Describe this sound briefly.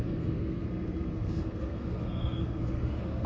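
Elevator car travelling up its shaft behind closed doors: a steady low hum and rumble.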